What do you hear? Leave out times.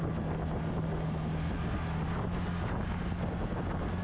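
Can-Am Maverick side-by-side running with a steady low engine drone, heard from inside its open cab.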